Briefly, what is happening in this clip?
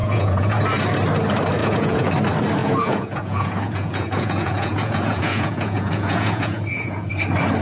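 Komatsu PC220-8 hydraulic excavator's diesel engine running under hydraulic load as the boom and bucket push the machine's tracks up off the ground, swelling louder in several long stretches.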